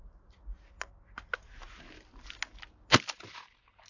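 Two 12-gauge shotgun shots about a second apart, the second the loudest, taking a double on decoying geese. A few fainter short, sharp sounds come in the first half.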